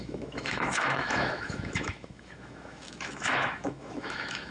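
Pages of a paper instruction booklet being turned, rustling in short swishes, the loudest about a second in and another around three and a half seconds.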